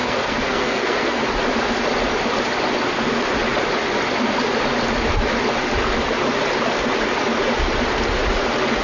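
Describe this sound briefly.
Mountain stream rushing steadily, a continuous even wash of flowing water.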